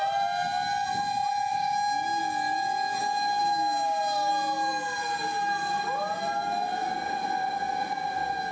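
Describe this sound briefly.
Sirens of several Japanese fire engines on an emergency run, overlapping, each wailing up to a held tone and sliding back down in long cycles.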